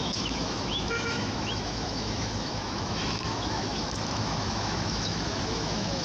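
Outdoor ambience at a sports field: a steady rushing background noise with faint distant voices, a few light clicks, and a short tooting tone about half a second in.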